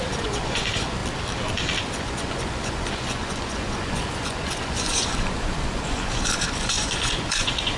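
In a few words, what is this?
airsoft gun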